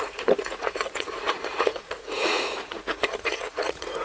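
Close-miked chewing of a mouthful of soft steamed dumplings: wet mouth clicks and smacks throughout, with a brief hiss about halfway through.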